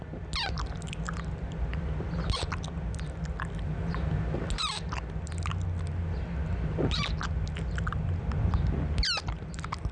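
Close-up kissing and wet lip-smacking sounds on a microphone grille: sharp wet clicks and smacks about every second or two, over a steady low rumble.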